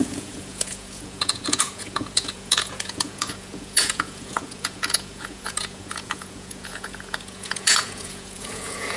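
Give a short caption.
Light metallic clicks and taps as small steel parts of an impact driver's hammer and gear housing are handled and picked out with needle-nose pliers.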